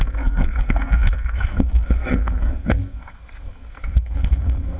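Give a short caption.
Mountain bike rattling and clattering down a rough, stony trail, with heavy wind rumble on the bike-mounted camera's microphone and many sharp knocks as the wheels hit stones.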